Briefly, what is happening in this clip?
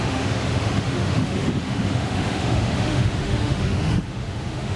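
Floodwater of a swollen river rushing over and below a waterfall: a steady, loud roar of churning water.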